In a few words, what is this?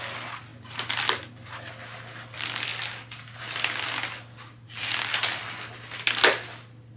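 cat scratcher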